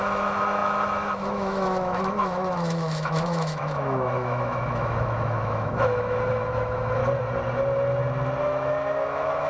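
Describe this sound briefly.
Race car engine heard from inside the stripped cabin, driven hard around a circuit.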